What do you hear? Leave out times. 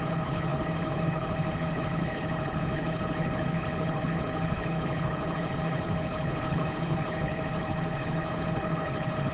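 News helicopter's engine and rotor noise, a steady drone with several steady high-pitched whines above it.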